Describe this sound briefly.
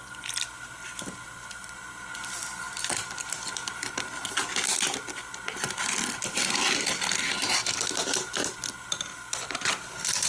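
A plastic toy water squirter hissing as it sprays water in short bursts.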